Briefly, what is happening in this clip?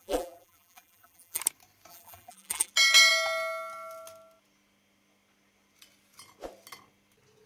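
Kitchen handling sounds.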